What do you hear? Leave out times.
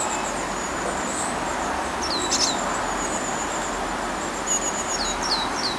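Small garden birds calling: high, thin notes and short falling chirps in groups of two to four, scattered throughout, over a steady background hiss.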